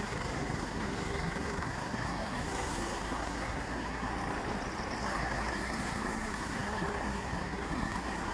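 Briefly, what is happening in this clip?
Go-kart engine running steadily at speed, heard close up from a camera mounted on the kart.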